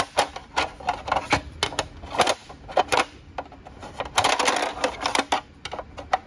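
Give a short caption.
Hard plastic toy vehicles being handled and knocked about in a cardboard box: a long, irregular string of clicks, taps and clatters.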